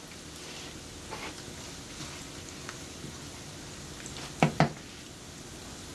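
Steady sizzling hiss from the stovetop as instant rice goes into a saucepan of just-boiled water and is stirred. Two quick knocks about a quarter second apart a little past four seconds in.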